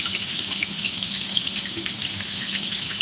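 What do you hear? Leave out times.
Breadcrumb-coated shrimp deep-frying in hot oil: a steady sizzle with many small crackles and pops.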